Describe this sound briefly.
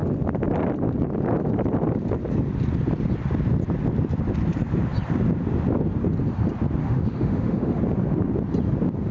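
Wind buffeting the microphone: a steady, low rumbling noise.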